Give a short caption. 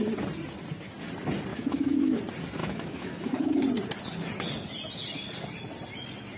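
A flock of domestic pigeons cooing, with short bursts of wing flapping as birds take off. A few high, falling calls come from another bird.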